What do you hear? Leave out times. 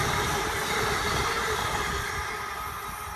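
Amtrak electric passenger train (electric locomotive and stainless-steel coaches) passing at speed.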